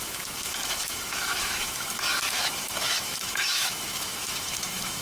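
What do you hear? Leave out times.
Campfire cooking sounds: a wood fire crackling and food sizzling, with scattered sharp pops and clicks over a soft steady hiss.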